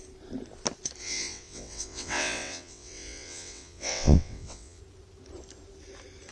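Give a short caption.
A hiker's footsteps and gear rustling on a trail: irregular crunches, scuffs and clicks.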